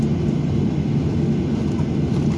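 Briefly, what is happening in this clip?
Steady rumble and hum inside the cabin of a Virgin Australia Boeing 737 parked at the gate.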